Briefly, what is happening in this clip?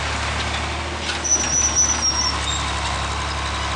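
John Deere 4010 tractor's six-cylinder engine pulling a chisel plow through soil under load, running steadily and slowly fading as the tractor moves away.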